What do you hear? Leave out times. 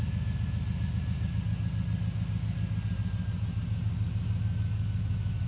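Cold start of a 2000 Chevy Silverado with long-tube headers and true dual exhaust through a 22-inch Magnaflow muffler, two in, two out.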